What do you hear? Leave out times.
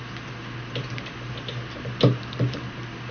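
Stiff fluorocarbon fishing line clicking and rubbing between fingers as its strands are crossed over one another in a braid: about seven irregular sharp clicks, over a steady low hum.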